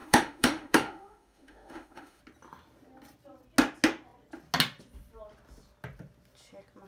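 Plastic vacuum dust bin being knocked hard to shake out packed dirt: a quick run of five sharp knocks, then three more a few seconds later and one last one.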